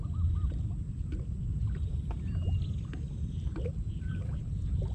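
Steady low rumble of wind on the microphone, with birds calling over it in short chirps and whistles.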